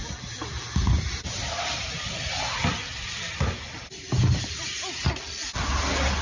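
BMX bikes riding ramps and concrete: a run of about six irregular thumps and knocks from tyres and landings, over a steady hiss.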